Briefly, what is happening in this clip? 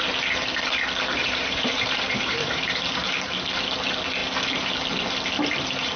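Meatballs shallow-frying in hot oil in a glass pan: a steady, dense sizzle with many small pops and crackles of spitting oil. A low steady hum sits underneath.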